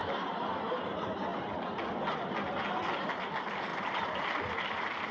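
Audience laughing and applauding.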